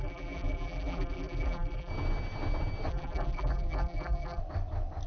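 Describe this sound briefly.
Mercedes-Benz Actros 1843's V6 diesel idling with a low, evenly pulsing rumble just after it has been started, on its first run after standing a long time.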